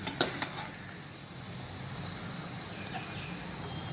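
Fish curry simmering in a steel pot on a gas stove, a steady faint hiss. A steel ladle clinks against the pot a few times in the first second.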